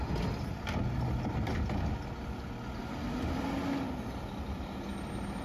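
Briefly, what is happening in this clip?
Mack LEU garbage truck's diesel engine running while the Curotto-Can arm works, with a steady hydraulic whine for long stretches.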